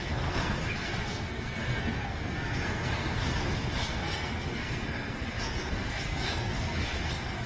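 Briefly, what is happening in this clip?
Diesel locomotive hauling a container freight train past.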